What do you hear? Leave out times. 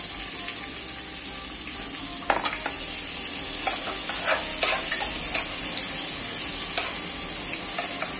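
Sliced onions frying in hot oil in a pressure cooker: a steady sizzle, with a steel spoon now and then scraping and clinking against the pot as they are stirred.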